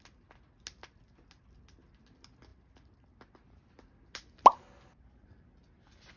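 Wood fire crackling in a metal fire pit: scattered small snaps and clicks, with one much louder sharp pop about four seconds in.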